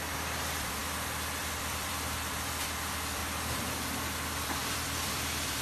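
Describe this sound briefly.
Automatic tunnel car wash running: a steady rush of spraying and cascading water over a low, steady hum of the machinery's motors and pumps.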